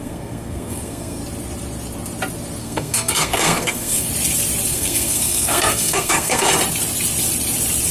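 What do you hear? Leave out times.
Breading sweet potato cheese rolls by hand in stainless steel bowls: a few light metal clinks of the bowls over a steady hum.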